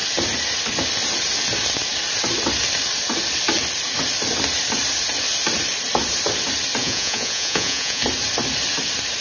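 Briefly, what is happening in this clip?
Chopped onions, carrots and green beans sautéing in hot oil in a non-stick pan, a steady sizzle. A wooden spatula stirs them.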